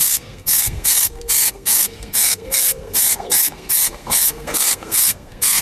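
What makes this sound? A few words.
spray paint can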